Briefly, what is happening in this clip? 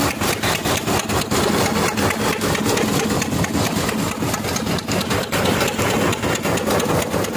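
Single-cylinder stationary engine running steadily with a fast, even beat, belt-driving a peanut cleaning machine that rattles as it works.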